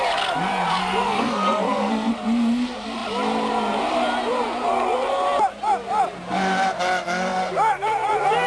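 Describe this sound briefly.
Car engine revving while tyres squeal in a drift, with voices in the background.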